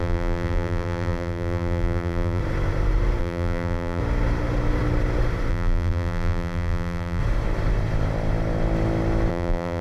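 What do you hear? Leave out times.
Motorcycle engine running at road cruising speed under wind rumble on the microphone.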